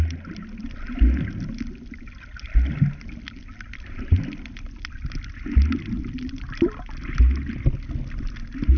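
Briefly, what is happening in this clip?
Muffled underwater sound picked up through a camera's waterproof housing: water swishing and gurgling around the housing.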